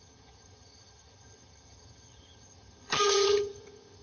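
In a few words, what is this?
rifle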